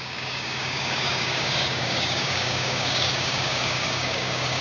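Supercharged engine of a super modified two-wheel-drive pulling truck idling steadily after its pull, fading in from silence at the start.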